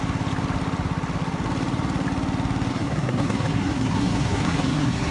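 A small boat's engine running steadily, its note picking up slightly about one and a half seconds in.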